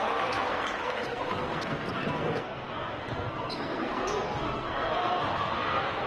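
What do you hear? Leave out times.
Basketball being dribbled on a hardwood gym floor during a game, over the steady voices and shouts of players and spectators.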